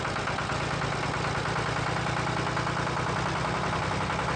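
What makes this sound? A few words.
tractor engine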